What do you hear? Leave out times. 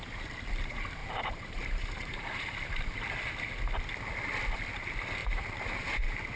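Water lapping and sloshing around a kneeboard drifting slowly in shallow water, with irregular low thumps and a couple of sharp clicks.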